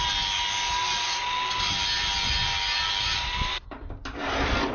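Cordless angle grinder running against the rusted, thin sheet steel of a tractor dash panel: a steady whine over grinding noise that stops abruptly about four seconds in, followed by a short scraping noise.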